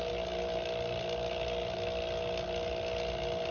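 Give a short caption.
HVAC vacuum pump running steadily with a constant hum, pulling the final vacuum of a triple evacuation on a mini-split line set. The vacuum is coming down slowly as it nears the 350-micron target.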